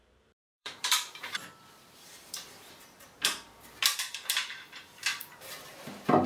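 After a second of near silence, metal sash clamps clink and clatter as they are handled around a glued-up wooden seat blank. The clicks are irregular, with a few heavier wooden knocks as the blank is lifted and set down on the bench.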